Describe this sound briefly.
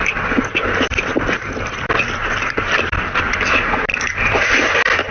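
A person chewing and eating rice and curry by hand: wet mouth sounds and short scattered smacks and clicks.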